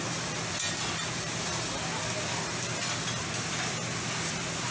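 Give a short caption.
Food sizzling on a large steel flat-top griddle, with metal spatulas clacking and scraping against the plate at irregular moments, over a steady low hum.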